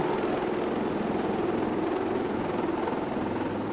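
HAL Dhruv helicopter flying past, with steady rotor and engine noise.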